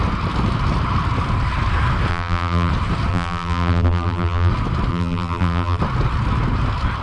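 Wind buffeting the microphone: a steady, flickering low rumble with a constant hiss above it.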